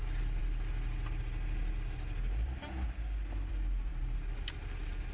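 Car engine running, a steady low rumble heard from inside the cabin, briefly dropping away about two and a half seconds in.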